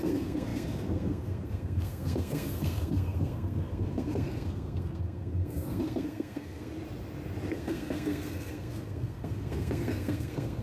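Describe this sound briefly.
Norfolk Southern freight train cars rolling past in a steady stream, wheels clattering in rapid clickety-clack over the rail joints.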